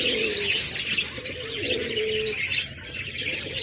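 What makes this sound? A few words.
pigeon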